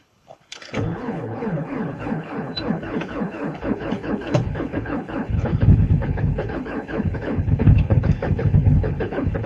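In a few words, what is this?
car engine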